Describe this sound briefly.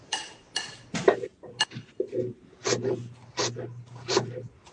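Kitchenware clinking and knocking: a string of separate light taps and clinks of utensils against dishes, some ringing briefly, over a faint low hum.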